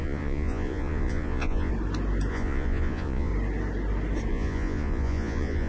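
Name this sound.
keyboard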